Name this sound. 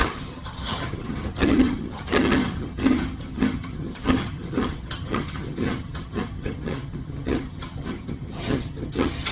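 ice chewing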